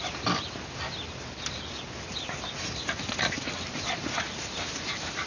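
Puppies play-fighting, with faint, scattered short puppy squeaks and yelps; one louder yelp comes a little past halfway.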